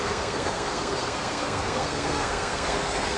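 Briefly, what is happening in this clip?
Steady rush of running water, with faint voices of passers-by underneath.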